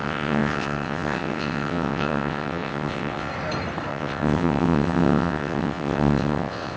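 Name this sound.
wind noise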